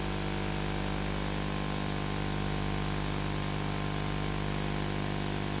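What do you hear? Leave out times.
Steady electrical hum with a layer of hiss: recording noise, with no hoofbeats or voices standing out.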